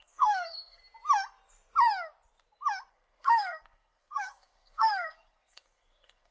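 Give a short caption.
Resplendent quetzal calling.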